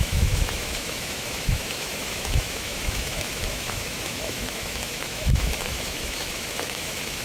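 Steady rain falling, a soft even hiss, with a few short low thuds from heavier drops hitting a surface.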